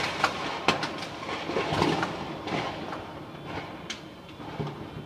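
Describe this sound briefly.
Firecrackers and fireworks going off, many sharp bangs at irregular intervals over a steady background din of more distant blasts.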